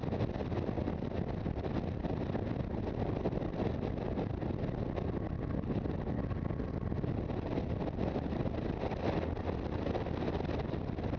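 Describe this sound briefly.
Wind rushing over a helmet-mounted camera on a Yamaha FJR1300 motorcycle at road speed, mixed with road and engine noise.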